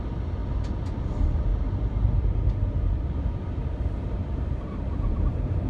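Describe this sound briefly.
Inside an intercity motor coach.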